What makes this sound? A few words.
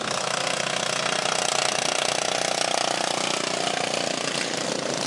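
lawn mower engine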